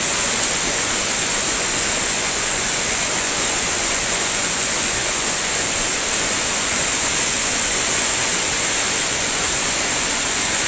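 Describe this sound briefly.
Floodwater rushing in a fast torrent: a steady, loud hiss of running water that never lets up.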